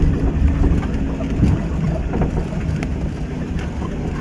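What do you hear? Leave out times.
Safari vehicle driving along a rough dirt forest track: steady engine and tyre rumble, with scattered knocks and rattles from the bumps.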